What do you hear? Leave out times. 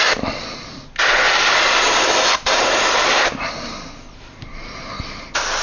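Airbrush spraying paint onto a plastic model kit.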